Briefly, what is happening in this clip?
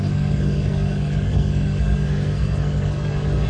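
A steady low hum, even throughout.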